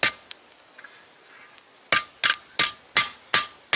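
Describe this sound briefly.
Hand hammer forging hot metal held in tongs.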